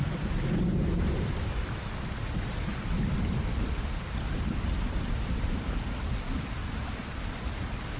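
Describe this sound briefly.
Heavy rain falling steadily on standing water and wet ground. Low rumbles swell up several times.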